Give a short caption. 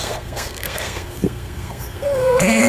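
Small dog breathing noisily through its mouth, which a finger holds open.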